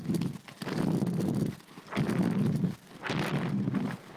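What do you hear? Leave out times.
Inline skate wheels rolling fast down coarse asphalt, a loud steady rumble.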